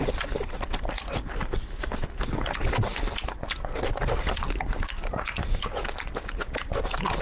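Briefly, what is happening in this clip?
Close-miked eating: a person biting and chewing strawberries, cherry tomatoes and fried cubes, with wet mouth sounds and many irregular sharp clicks and smacks.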